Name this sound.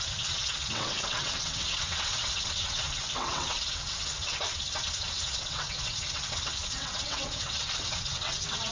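water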